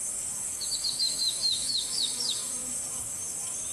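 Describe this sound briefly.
Rainforest ambience: a steady high insect drone.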